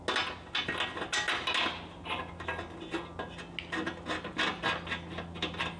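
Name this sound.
TIG welder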